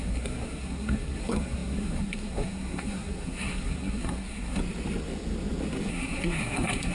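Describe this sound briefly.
Gravity luge cart rolling down a paved track.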